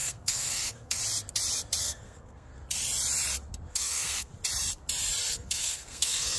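Turbo aerosol spray-paint can hissing out black paint in a string of short bursts, with one longer spray about two and a half seconds in.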